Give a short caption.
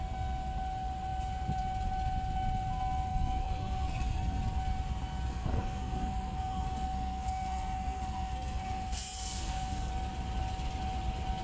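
Diesel-electric locomotive engine rumbling steadily as it hauls a passenger train slowly past, with a steady high tone held throughout.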